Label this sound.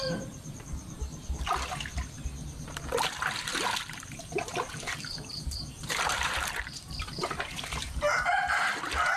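rooster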